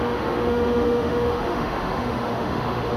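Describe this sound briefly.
Class 170 Turbostar diesel multiple unit standing at the platform with its engines idling: a steady rumbling hum with a held mid-pitched whine.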